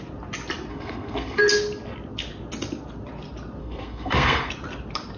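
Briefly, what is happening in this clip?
Close-up eating sounds of crisp cucumber slices being bitten and chewed, with many small crunches and wet mouth clicks.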